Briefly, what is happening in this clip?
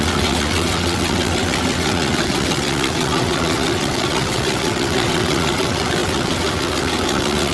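Class 25 diesel locomotive's Sulzer six-cylinder engine thrashing under load, echoing inside a tunnel, with wheels running on the rails.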